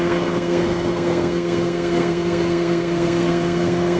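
Honda CBR600RR inline-four engine running at a steady cruising speed, its note holding one even pitch, heard from the rider's seat under a constant rush of wind and road noise.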